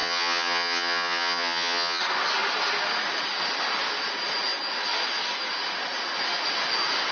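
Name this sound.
blow moulding machine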